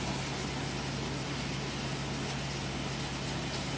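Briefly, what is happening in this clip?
Tractor-driven groundnut (peanut) thresher running at steady speed.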